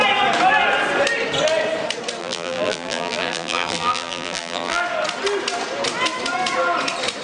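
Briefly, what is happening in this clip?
A handball bouncing and thudding on a sports-hall floor in a run of short, sharp knocks, alongside several people's voices calling and talking.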